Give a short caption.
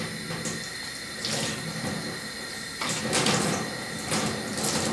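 Water running from a bathroom tap into a stainless-steel sink, broken by repeated splashes as hands scoop water onto a face.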